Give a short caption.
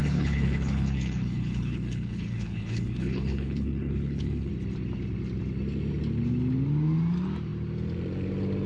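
Jeep Wrangler engine running low and steady as it crawls through a dirt ditch, under a low rumble.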